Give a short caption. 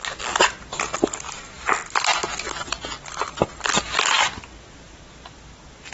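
Foam-bead slime (floam) being dug out of a plastic tub by hand, giving short bursts of crackling and squishing as the beads pop and the slime peels away.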